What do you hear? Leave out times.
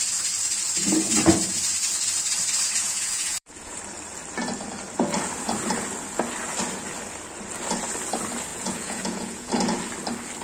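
Liver curry sizzling in a stainless steel pot while a spatula stirs it, scraping the pot with many small clicks over a steady frying hiss.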